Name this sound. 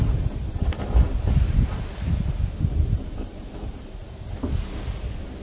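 wind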